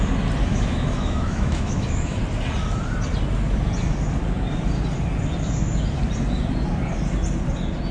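Outdoor street ambience: a steady low rumble with small birds chirping repeatedly in short high notes.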